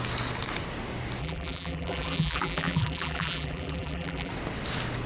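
Chipboard and fabric being handled and shifted on a cutting mat: scattered paper rustles and light taps, with a cluster of louder knocks about halfway through.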